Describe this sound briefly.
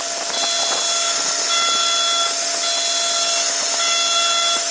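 The 2.2 kW spindle of a CNC router whines steadily as a fine carving bit cuts a relief into 12 mm copper alloy.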